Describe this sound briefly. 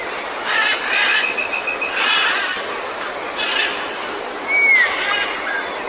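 Jungle-style ambience of scattered bird chirps and calls over a steady hiss, with a few brief louder cries.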